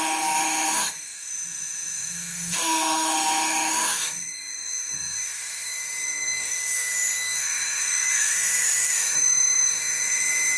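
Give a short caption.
PROXXON MSG electric engraver's reciprocating chisel buzzing as it cuts into wood, in three pushes.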